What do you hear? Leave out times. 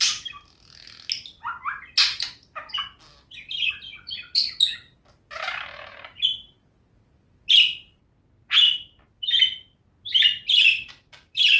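Budgerigar chattering.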